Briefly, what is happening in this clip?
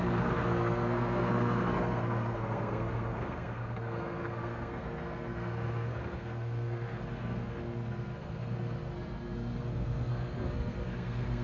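Zero-turn riding mower's engine running steadily while mowing, a constant engine drone that grows louder and softer as the mower moves around the lawn.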